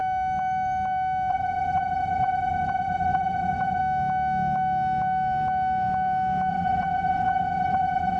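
Railway level-crossing warning bell ringing continuously at a single high pitch, struck about twice a second, sounding while the barrier is down because a train is approaching.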